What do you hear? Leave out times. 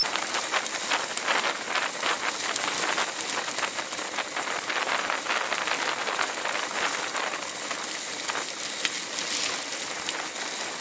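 Bicycle tyres crunching and rattling over a loose gravel road, a dense steady crackle.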